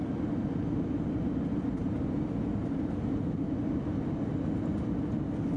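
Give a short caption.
Cabin noise of an Airbus A320 in flight on approach: a steady, low drone of jet engines and airflow, with faint steady whines above it.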